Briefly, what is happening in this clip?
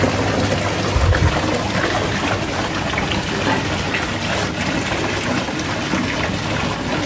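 Small garden waterfall splashing steadily down a stepped rock cascade into a fish pond.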